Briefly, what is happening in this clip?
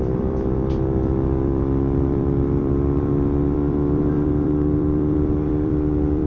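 Suzuki Raider Fi single-cylinder motorcycle engine running at a steady cruising speed, its pitch held even.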